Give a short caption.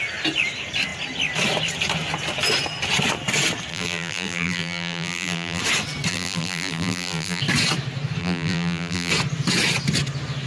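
Irregular knocks, clicks and rubbing from hand work inside an emptied chest freezer cabinet as parts are pressed into place against its inner walls.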